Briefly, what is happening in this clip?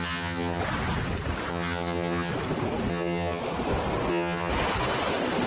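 Wind blowing on the microphone over the rush of breaking surf and foam washing up the beach.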